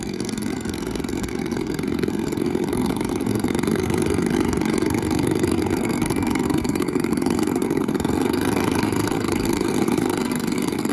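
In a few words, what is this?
RC airplane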